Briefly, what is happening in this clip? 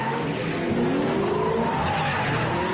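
Cars drifting and spinning donuts: tyres squeal loudly and continuously in a wavering screech, while the engines rev up again and again under the slides.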